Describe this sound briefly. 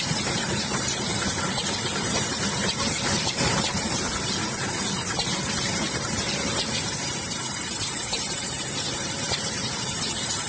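Paint-brush handle sanding machine running: a spinning sanding wheel grinding steadily against wooden handles, a continuous hiss over a faint steady motor hum.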